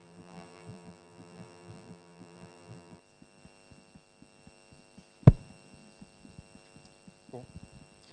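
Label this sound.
applause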